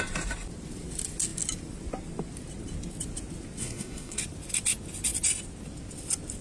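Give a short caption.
Knife scraping the skin off raw carrots: short, dry scratching strokes in quick runs, faint.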